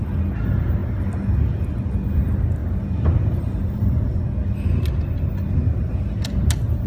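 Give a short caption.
Steady low rumble, with a few faint light clicks of a screwdriver working on the breaker's terminal screws.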